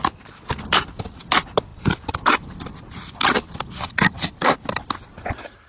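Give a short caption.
Steel trowel scraping mortar off a wooden mortar board and spreading it along the tops of hollow clay bricks.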